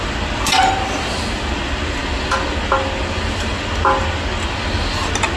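A few light metal clicks, some with a brief ring, spread unevenly over several seconds: small parts and fasteners being handled during hand work on a lawn tractor's engine. A low steady hum lies underneath.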